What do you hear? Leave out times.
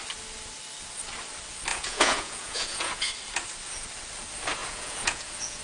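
Ultrasonic nonwoven mask body making machine running: a steady mechanical noise with irregular clicks and clunks from its moving parts.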